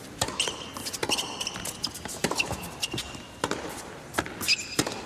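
Tennis rally on an indoor hard court: a serve and then the ball struck back and forth, sharp pops of racket on ball about once a second, with short high squeaks of shoes on the court surface between shots.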